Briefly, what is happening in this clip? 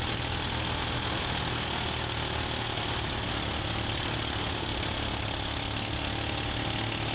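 Mini Cup race car's engine running steadily under way on a dirt oval, heard from inside the cockpit, with no large rises or drops in pitch.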